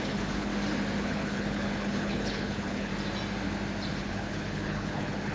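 A machine running steadily in the background: an even mechanical drone with a constant low hum, and a few faint light ticks.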